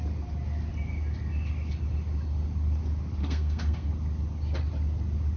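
Persian cat eating from a stainless-steel bowl, a few sharp clicks against the metal over a steady low hum.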